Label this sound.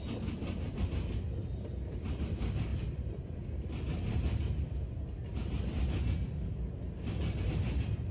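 freight train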